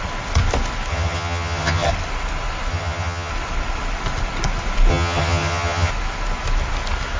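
Scattered light clicks and taps, the loudest about one and a half seconds in, over a faint steady electrical hum.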